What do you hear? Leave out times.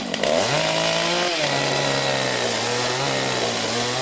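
Stihl MS 661 two-stroke chainsaw with a 36-inch bar, mounted in an Alaskan chainsaw mill.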